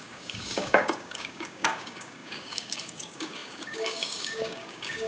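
Metal cutlery clinking and scraping against ceramic dishes while food is served at the table, with sharper clinks about a half and one and a half seconds in.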